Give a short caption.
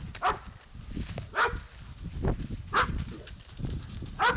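Pig dog baying a goat.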